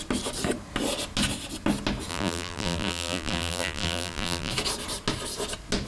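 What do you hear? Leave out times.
Chalk writing on a blackboard.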